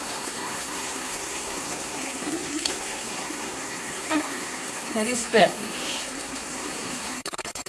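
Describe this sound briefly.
Water running steadily from a tap, a constant rush of noise.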